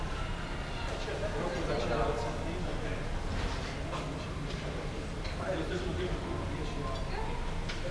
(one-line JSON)
{"title": "Ascolto il tuo cuore, città, I listen to your heart, city. Several chapters **SCROLL DOWN FOR ALL RECORDINGS** - Friday afternoon May 1st with laughing students in the time of COVID19 Soundscape", "date": "2020-05-01 15:43:00", "description": "\"Friday afternoon May 1st with laughing students in the time of COVID19\" Soundscape\nChapter LXIII of Ascolto il tuo cuore, città. I listen to your heart, city\nFriday May 1stth 2020. Fixed position on an internal terrace at San Salvario district Turin, fifty two days after emergency disposition due to the epidemic of COVID19.\nStart at 3:43 p.m. end at 4:09 p.m. duration of recording 25’46”", "latitude": "45.06", "longitude": "7.69", "altitude": "245", "timezone": "Europe/Rome"}